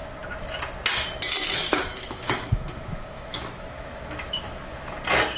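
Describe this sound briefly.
Light metal clinks and knocks of stainless steel exhaust tubing and hand tools being handled and set in a vise.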